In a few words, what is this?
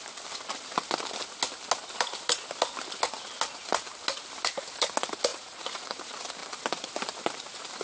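batoning knife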